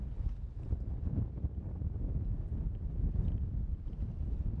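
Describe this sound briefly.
Wind in a force four to five breeze blowing across the microphone on a moored yacht's deck, a loud low rumble that rises and falls with the gusts.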